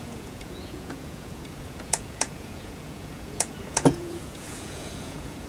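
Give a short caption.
Buttons on an Inskam 113 handheld endoscope being pressed: several short, sharp clicks, some in quick pairs, with light handling of the unit.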